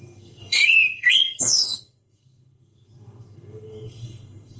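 Chestnut-capped thrush (anis kembang) singing a short, loud phrase of three quick notes about a second in, each sliding down in pitch, followed by a few faint, soft chirps.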